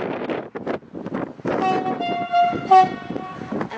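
An SNCF B 81500-series bi-mode AGC train sounds its horn once as it approaches, for about a second and a half in the middle, over a steady rushing noise.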